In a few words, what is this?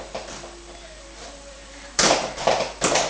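knocking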